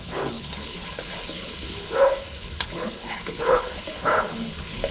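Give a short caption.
Tomatoes sizzling in a pan over a wood fire as a metal ladle moves them in from steel bowls and stirs them, with a steady hiss under several short pitched sounds.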